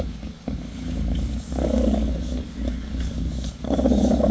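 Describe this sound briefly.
British Shorthair mother cat purring steadily.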